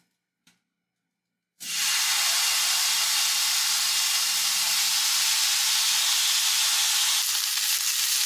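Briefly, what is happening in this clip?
Marbled beef short rib slices searing in a hot nonstick frying pan.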